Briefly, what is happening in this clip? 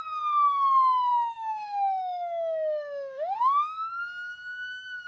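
Police car siren on wail: each cycle rises quickly in pitch.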